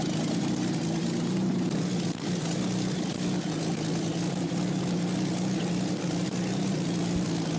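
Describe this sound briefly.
Rolls-Royce Kestrel supercharged V-12 aero engine running steadily on a test stand through its short open exhaust stubs, loud, with small shifts in pitch.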